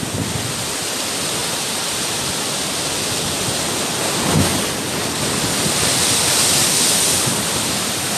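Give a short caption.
Heavy ocean surf breaking over shoreline rocks, a continuous wash of churning foam.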